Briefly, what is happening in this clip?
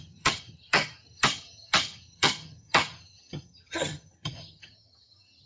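A bamboo pole being chopped with a blade.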